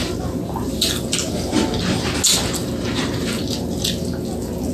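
Close-up mouth sounds of a person eating fried frog: wet chewing with lip smacks and small clicks, the sharpest about two and a half seconds in.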